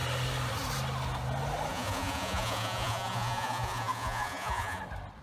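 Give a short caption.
Pickup truck doing a burnout: the engine held at high revs with its pitch wavering while the rear tyre spins and squeals against the pavement.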